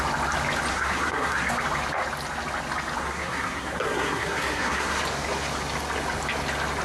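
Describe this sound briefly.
Hot oil and masala sizzling and bubbling steadily in a steel kadhai as fried chicken pieces are added to it, the stage where the fried chicken goes back into the spiced oil.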